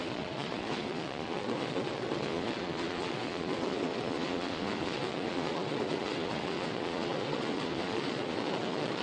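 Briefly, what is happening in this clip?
R143 subway train running out of an elevated station, its wheels clacking over the rail joints.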